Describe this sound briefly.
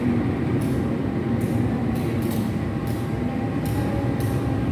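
A passenger train pulling into the station on a nearby track.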